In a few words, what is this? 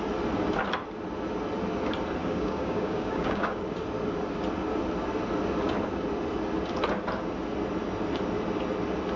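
forging press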